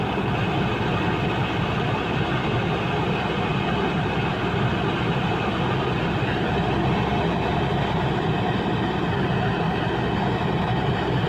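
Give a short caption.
Diesel engine of a Sunward rotary drilling rig running steadily.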